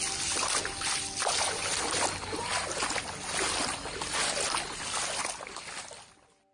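Floodwater sloshing and trickling, an irregular splashy hiss with many small splashes. It fades out about six seconds in.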